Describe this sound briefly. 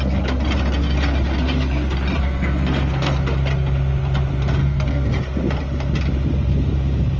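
Hitachi Zaxis mini excavator's diesel engine running steadily, with rattling and clatter that rises and falls as the boom and bucket are worked.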